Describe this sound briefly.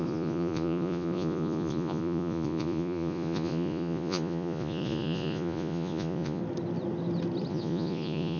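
Steady low motor hum, with scattered small clicks as a crankbait's hooks are worked out of a rock bass.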